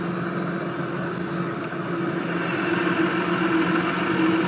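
A boat's motor running steadily as a constant low hum, getting a little louder about three seconds in. A steady high insect chorus sounds over it.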